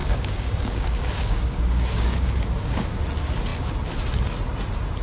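Soft rustling of a cotton sweatshirt being handled, with hands brushing over its flip sequins and lifting the fabric.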